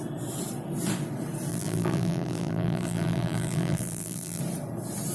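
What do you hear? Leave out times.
Pencil scratching across paper as a line is drawn: a soft hiss that comes and goes with the strokes, over a steady low hum.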